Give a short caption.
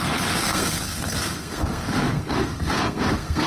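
Wet mesh-covered bath sponges squeezed and kneaded by rubber-gloved hands in a basin of soapy water: irregular squelching and sloshing.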